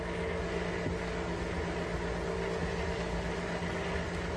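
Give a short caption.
A steady machine hum with a constant pitch, unchanging throughout.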